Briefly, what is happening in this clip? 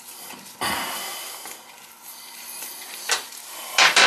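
Gloved hands working at the base of a porcelain toilet around its floor bolts.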